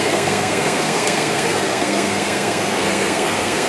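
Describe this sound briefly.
Banana chip processing line machinery running: a constant rushing din from motors, conveyors and vibrating feeders, with a faint low hum that comes and goes.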